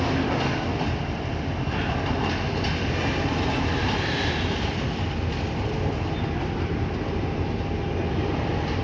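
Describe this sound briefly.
Rail motor trolley's diesel engine running as it pulls away down the track, with wheels clicking over the rail joints.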